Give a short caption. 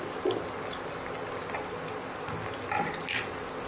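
Sliced onions, ginger and garlic frying gently in mustard oil in a non-stick pan, a soft steady sizzle.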